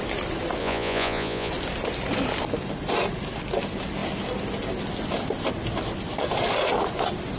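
Crickets chirring in a steady high drone, with scattered clinks and scrapes of a steel plate lid and ladle as the ash-covered lid is taken off a dum biryani pot.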